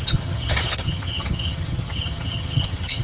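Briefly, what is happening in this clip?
Hot oil foaming in a black iron karahi over a wood fire.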